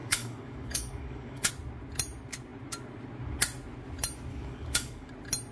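Brass-cased Zippo lighter's hinged lid being flipped open and snapped shut again and again: about ten sharp metallic clicks, roughly two a second.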